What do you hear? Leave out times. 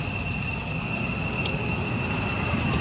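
Insects: a steady high-pitched drone.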